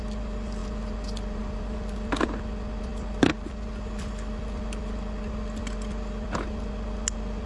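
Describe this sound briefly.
Bucket truck engine idling with a steady hum, while scattered sharp clicks and snaps come from handling fiber cable, buffer tubes and hand tools.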